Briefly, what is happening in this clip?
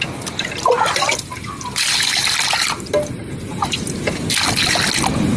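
Water poured from a small clay cup over raw mutton pieces in a pan to wash them.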